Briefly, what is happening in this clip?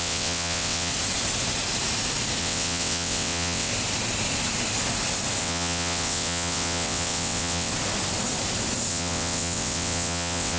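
Automatic conveyor car wash running: water jets spraying and big rotating brushes scrubbing a van, a loud, steady rushing noise.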